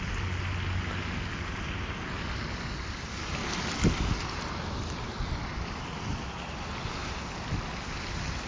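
Wind buffeting the microphone: a steady rumbling hiss, with two low thumps, one about three and a half seconds in and one near the end.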